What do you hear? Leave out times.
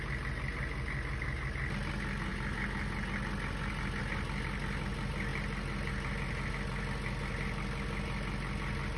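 Hummer H1's diesel V8 idling steadily, a constant low engine hum.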